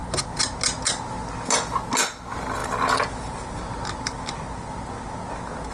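Small hard plastic kit parts and a small metal hand tool handled on a work mat: a quick run of light clicks, two sharper clicks about two seconds in, and a short scratchy rustle near three seconds.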